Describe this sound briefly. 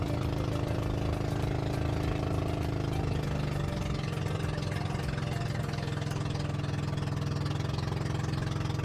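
Small engine of a motorized outrigger boat running steadily under way.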